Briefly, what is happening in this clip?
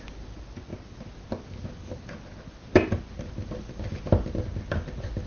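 Small screwdriver driving a track screw through a model railway point's sleeper into a wooden baseboard: faint scraping clicks.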